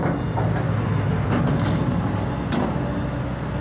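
Caterpillar hydraulic excavator's diesel engine running steadily under load as the machine swings and lowers its loaded bucket, with a few sharp clanks.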